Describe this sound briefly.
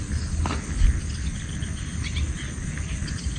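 KastKing Crixus baitcasting reel's spool spinning out as a lure is cast.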